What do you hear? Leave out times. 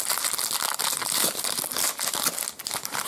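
Foil trading-card pack wrapper crinkling and tearing as it is ripped open by hand, a dense crackly rustle.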